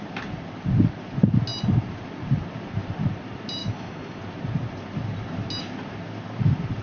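Luminous home inverter's buzzer giving four short high-pitched beeps, evenly about two seconds apart, the warning it sounds while running on battery backup with mains off. A sharp click comes near the end.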